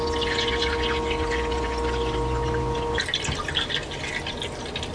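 Diesel fuel poured from a plastic bottle into an open Racor 500-series fuel filter housing, a light stream with dripping as it fills. A steady hum runs under it and stops about three seconds in.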